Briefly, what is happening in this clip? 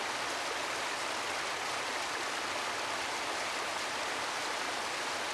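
Small waterfall cascading over boulders: a steady, unbroken rush and splash of falling water, mostly high-pitched with little deep rumble.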